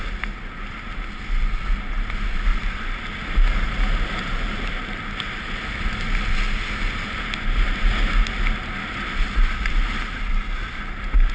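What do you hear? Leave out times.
Snow hissing and scraping under a rider going down a ski slope.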